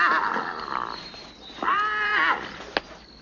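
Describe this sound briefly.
Horses whinnying.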